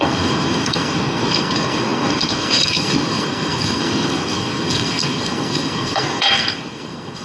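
Rusty adjustable wrench handled on a metal workbench: scattered light metal clinks and scrapes, the loudest about six seconds in.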